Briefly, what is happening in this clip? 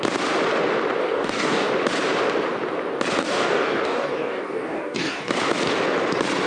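Cake fireworks (multi-shot batteries) firing a dense, continuous barrage of launches and bursts.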